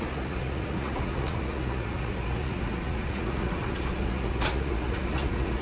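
Passenger train running, heard from on board: a steady rumble and hum with a few sharp clicks, the loudest about three-quarters of the way through.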